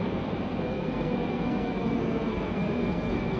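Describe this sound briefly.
Moscow metro train running, a steady loud rumble of wheels and car body.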